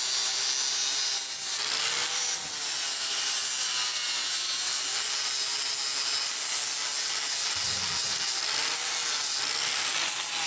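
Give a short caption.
Electric angle grinder with an abrasive disc grinding the edge of a steel horseshoe, bevelling it: a steady harsh grinding rasp over the motor's whine. The whine sags and picks up again several times as the disc is pressed into the metal and eased off.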